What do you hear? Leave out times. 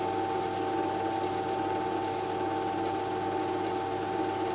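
Home-movie film projector running steadily: an even mechanical whir with a constant high whine and a low hum.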